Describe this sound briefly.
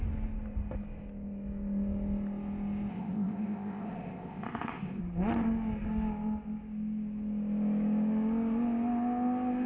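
Lamborghini Huracán Performante's naturally aspirated 5.2-litre V10 driven hard. Its pitch climbs and drops again at each gear change.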